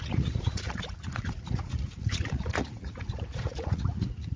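Hands groping through shallow muddy water, feeling in the mud for fish, with irregular wet squelches, sloshes and small splashes.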